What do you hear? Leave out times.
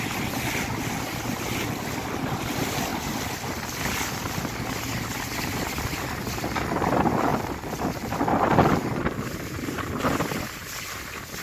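Small boat under way on open harbour water.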